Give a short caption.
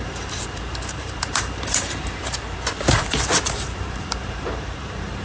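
Vinyl LP record jackets being handled and flipped forward one by one: scattered light taps and clicks of cardboard.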